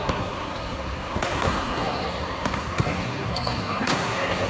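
Badminton doubles rally: sharp racket strikes on the shuttlecock, roughly one every second or so, with short high squeaks of court shoes on the floor between them.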